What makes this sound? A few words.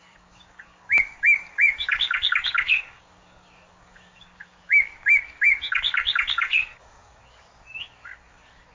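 bird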